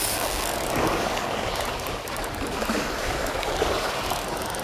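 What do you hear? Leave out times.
Water lapping and splashing against the hull of a small boat, with a steady low rumble of wind on the microphone.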